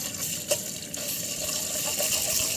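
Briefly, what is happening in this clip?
Ginger-garlic paste frying in hot oil in a steel pot.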